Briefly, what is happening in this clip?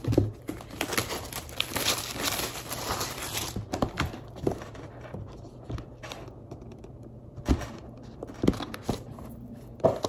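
Plastic wrap being torn and crinkled off a new laptop's cardboard box, with scattered taps and knocks as the box is handled.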